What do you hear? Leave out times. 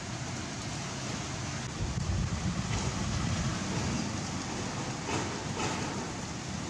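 Super cyclone winds roaring steadily through trees, with heavy rain.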